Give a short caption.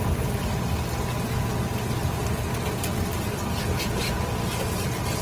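Cooked rice frying in a hot pan as it is pressed and stirred with a spatula: a steady sizzling hiss.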